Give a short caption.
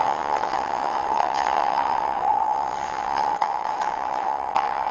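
Ice hockey play at the rink: a steady rink hum with skates scraping on the ice, broken by a few sharp clacks of sticks and puck.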